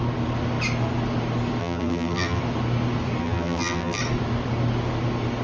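Blue jay giving short squawky calls: one about half a second in, another a second and a half later, then two close together a little past the middle, over a steady low hum.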